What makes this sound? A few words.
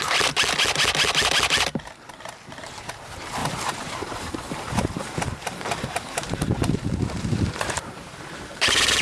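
airsoft gun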